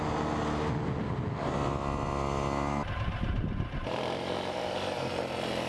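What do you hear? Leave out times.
Dirt bike engine running and revving, its pitch climbing and dropping again and again as the rider accelerates and shifts.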